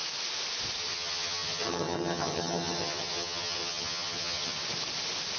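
Heavy thunderstorm rain pouring steadily, with a short rumble of thunder about two seconds in.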